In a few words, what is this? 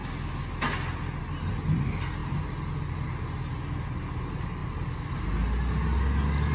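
garbage truck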